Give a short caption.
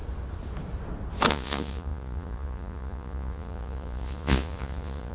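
Car door clunks and knocks at an old Mercedes-Benz saloon's open door.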